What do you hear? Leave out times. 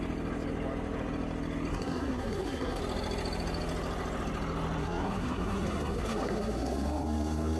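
Bobcat MT52 mini track loader's diesel engine running steadily.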